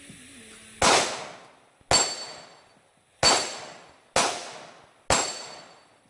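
Five pistol shots about a second apart. The last four are each followed by a short high ring: the round striking an AR500 steel target plate.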